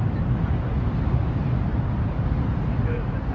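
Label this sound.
rumble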